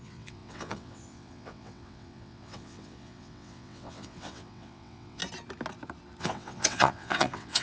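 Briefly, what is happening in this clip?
Hand work on a car's battery tray area.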